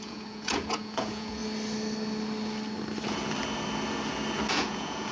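HP LaserJet 5M laser printer: a few quick plastic clicks as its cover is shut, then its fan and drive motors start a steady whir about three seconds in, with one sharp loud click near the end as it begins warming up.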